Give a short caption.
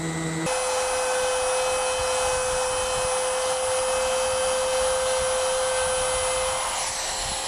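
A random-orbital sander running briefly on wood.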